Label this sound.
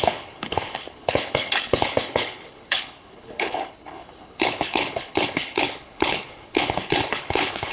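paintball marker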